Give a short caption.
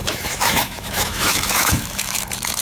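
Small clear plastic accessory bag crinkling and crackling as it is handled in the fingers, in quick irregular bursts.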